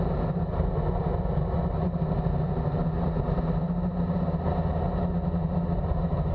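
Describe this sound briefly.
Motorcycle engine running at road speed under wind noise.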